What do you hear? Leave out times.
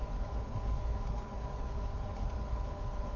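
Steady background hum of several fixed tones with a low rumble underneath, and a few faint clicks of a computer mouse.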